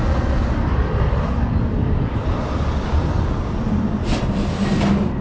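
Semi-truck's diesel engine running, a steady low rumble, with a couple of brief rustles or knocks about four seconds in.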